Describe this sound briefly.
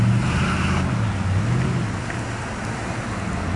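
Motor vehicle engine running over a steady outdoor rumble.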